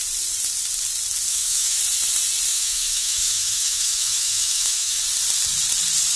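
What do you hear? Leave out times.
Leftover cooked rice frying with egg and vegetables in a hot oiled wok: a steady sizzle.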